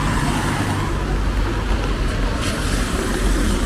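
Traffic on a rain-wet street: a car driving by, its tyres hissing on the wet road, over a steady low rumble.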